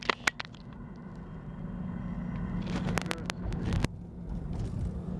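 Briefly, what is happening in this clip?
Car driving, heard from inside the cabin: a steady low rumble of engine and road noise, with several sharp clicks and knocks scattered through it.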